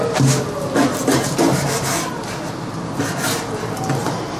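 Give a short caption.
Knife cutting through a slab of raw pork belly on a cutting board: the blade scraping and sawing, with a few sharp knocks of the knife against the board.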